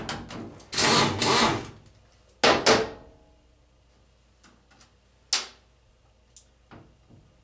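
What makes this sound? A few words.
air wrench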